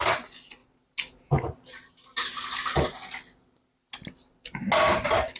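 Kitchen handling sounds: several separate knocks and clatters, with two bursts of splashing liquid, the second near the end and the loudest.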